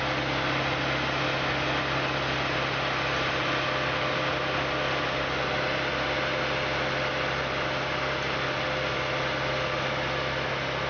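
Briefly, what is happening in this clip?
Diesel engine of a Plasser & Theurer APT 1500 RA rail welding machine running steadily as the machine rolls slowly along the track, a constant drone with a steady hum under it.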